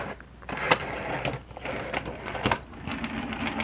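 Plastic toys and their packaging being handled and moved about: scattered light clicks and knocks with faint rustling.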